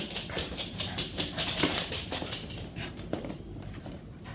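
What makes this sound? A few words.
dog claws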